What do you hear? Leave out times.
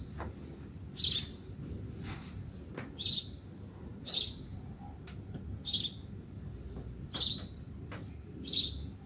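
A bird chirping.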